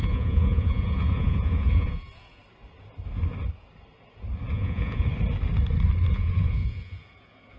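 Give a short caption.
Reversing beeper of a radio-controlled model vehicle's sound unit: short, evenly spaced beeps in several spells, over a low rumble that comes and goes.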